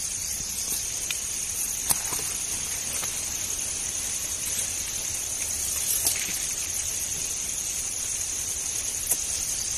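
Steady high-pitched chirring of insects, with a few faint clicks and rustles from hands handling the stakes and bean vines.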